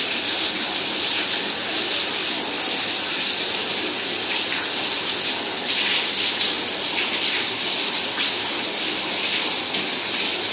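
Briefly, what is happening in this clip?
Rainwater running and dripping: a steady rushing hiss scattered with many small drop ticks.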